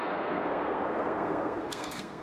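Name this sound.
rifle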